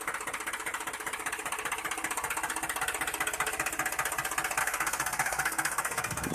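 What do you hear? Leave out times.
A small toy tractor motor and its gears running with a fast, rattling buzz, under load as it pushes against the other tractor.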